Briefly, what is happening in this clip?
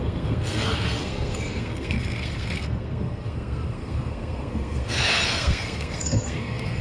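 Steady low rumble of wind on the microphone aboard a small boat, with water lapping at the hull.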